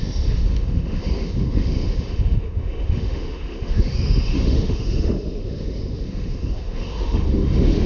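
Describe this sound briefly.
JLB Racing Cheetah RC monster trucks' brushless electric motors whining, the pitch rising and falling again and again as the throttle is worked.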